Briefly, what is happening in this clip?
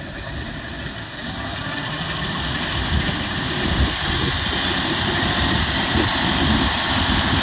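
John Deere 6215R tractor's six-cylinder diesel engine running steadily under load as it pulls a Kverneland reversible plough through stubble. It grows louder as the tractor comes closer.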